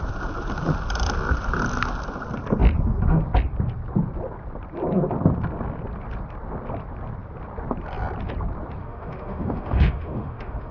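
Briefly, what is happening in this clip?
Wind buffeting the microphone and water rushing along the hull of a small sailboat under way, with frequent small knocks from lines and deck gear being handled.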